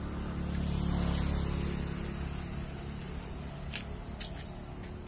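A motor vehicle passing by, its low engine hum and noise growing louder to a peak about a second in, then slowly fading. A few sharp clicks come near the end.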